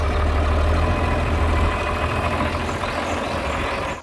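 John Deere farm tractor engine idling steadily with a deep low hum. It cuts off suddenly near the end.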